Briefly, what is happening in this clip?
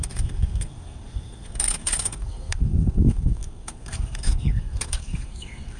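An ice-cream scoop clinking and scraping against the metal canisters of a street vendor's cart as ice cream is scooped into plastic cups, with scattered light clicks and clinks from handling the lids and cups, over a low, uneven rumble.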